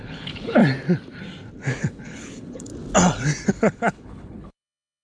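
A man's short wordless vocal sounds, such as exclamations or grunts, over a steady background hiss. The audio cuts off abruptly to dead silence a little under a second before the end.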